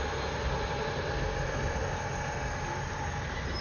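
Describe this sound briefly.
Open-top double-decker tour bus driving past close by.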